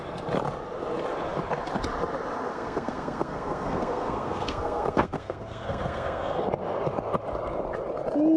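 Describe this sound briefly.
Skateboard wheels rolling on smooth concrete, growing louder, with sharp clacks of the board's tail and deck striking the ground as tricks are popped and landed.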